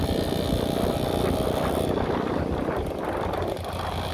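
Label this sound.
motorcycle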